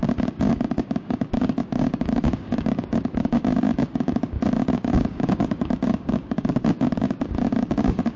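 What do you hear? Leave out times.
Aerial firework shells bursting in a dense, continuous barrage, the bangs coming too fast to count.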